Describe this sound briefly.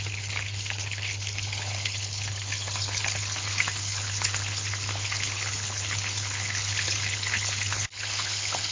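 Coated fish frying in hot oil in a pan.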